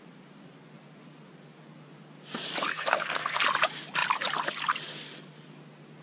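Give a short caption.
Water splashing and trickling in an ice-fishing hole, in two bursts full of small clicks.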